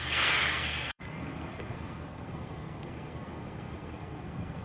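Steady low hum of an idling engine with a brief gust of wind on the microphone, broken off abruptly about a second in; after that, quieter outdoor background noise with wind.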